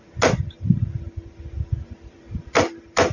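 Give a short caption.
Key switch of a Morse signalling lamp clicking as the light is keyed on and off.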